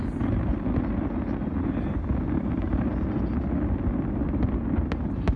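Fireworks display: aerial shells bursting one after another, making a continuous rumble, with two sharper cracks a little after five seconds in.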